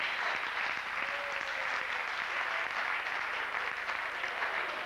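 Audience applauding: dense, steady clapping from a seated crowd after a band's piece.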